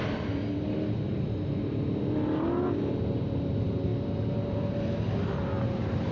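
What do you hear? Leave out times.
A pack of V8 Supercars, Holden Commodores and Ford Falcons with 5.0-litre V8 engines, running in a line at safety-car pace on part throttle.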